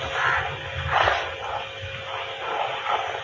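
Wooden spatula stirring thick, bubbling pickle masala in a nonstick pan, with soft, irregular scrapes and sizzles. A faint steady hum runs underneath.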